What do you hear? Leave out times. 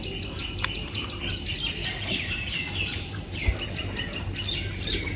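Hard plastic toy parts being handled on a tabletop.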